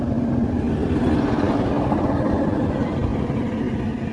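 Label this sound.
engine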